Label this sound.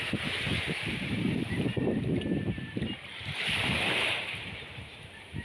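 waves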